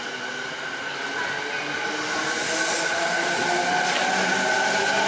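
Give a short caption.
E217-series electric commuter train pulling out of the platform, its traction motors whining in several tones that climb slowly as it gathers speed and grows louder.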